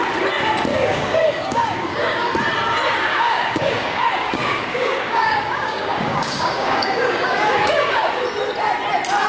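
Live sound of a high school basketball game in a large, echoing gym: a basketball being dribbled on the hardwood floor, with sharp knocks, over a continuous din of crowd chatter and shouting voices.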